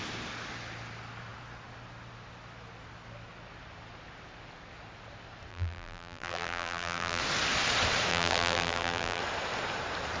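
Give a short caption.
Cars and pickup trucks driving through standing floodwater, their tyres throwing up spray with a rushing hiss that swells as each vehicle passes, and engines humming underneath.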